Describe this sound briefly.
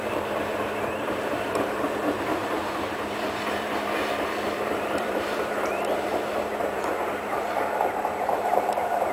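Railroad maintenance-of-way track machines of an undercutter gang travelling along the rails in convoy: engines running with a steady hum under a dense rattle and clatter of wheels on the track.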